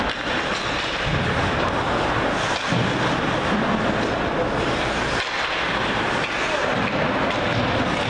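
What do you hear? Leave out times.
Ice hockey rink ambience during play: a steady noise of the game and arena, with faint voices and a few short sharp knocks such as sticks and puck on the ice.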